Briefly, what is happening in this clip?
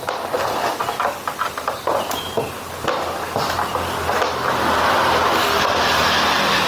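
Scattered clicks and knocks of hands handling a CRT television chassis and its cable connectors.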